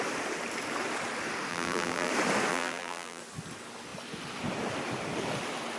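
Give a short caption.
Small waves washing on a sandy beach, with wind buffeting the microphone.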